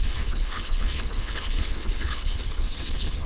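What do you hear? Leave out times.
Chef's knife blade stroked back and forth on a whetstone.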